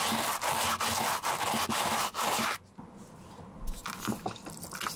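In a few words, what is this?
scrubbing brush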